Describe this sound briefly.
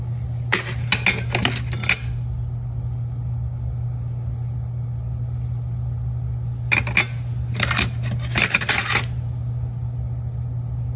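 Metal motorcycle clutch plates, friction and steel, clinking against each other and the steel tray as they are handled.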